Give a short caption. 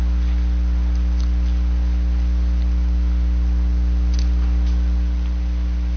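Steady electrical mains hum with a stack of overtones, the loudest sound throughout.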